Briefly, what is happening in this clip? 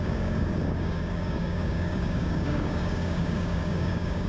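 Motorcycle engine running steadily at cruising speed, with continuous wind and road noise from riding.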